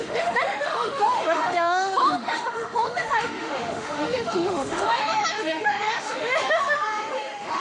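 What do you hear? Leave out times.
Excited chatter of a group of girls and young women talking and calling out over one another, with bursts of laughter.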